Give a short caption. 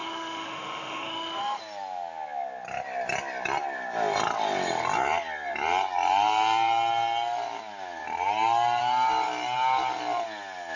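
Stihl 070 two-stroke chainsaw cutting into a large log.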